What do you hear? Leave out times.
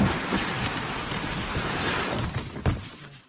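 Loaded canoe's hull scraping and rustling through sand and grass as it is dragged up onto the bank.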